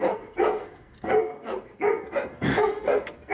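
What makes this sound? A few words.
dog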